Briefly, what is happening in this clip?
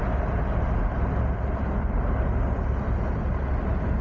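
Steady road and engine noise from a vehicle driving along a multi-lane road, even throughout and strongest in the deep bass.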